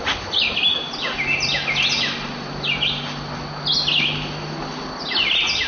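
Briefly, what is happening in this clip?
Songbirds singing.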